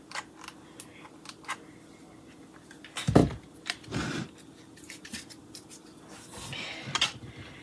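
Crafting handling noises: small clicks and the crinkle of a foil cupcake liner. About three seconds in, a mini hot glue gun is set down on the cutting mat with a thump, followed by a softer knock. Light scraping comes near the end as the cupcake is pressed onto the styrofoam ball.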